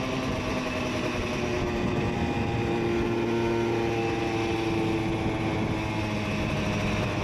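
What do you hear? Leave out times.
Simson two-stroke moped engine under way. Its note sinks slowly.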